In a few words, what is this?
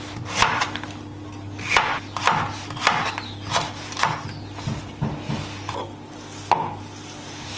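frying food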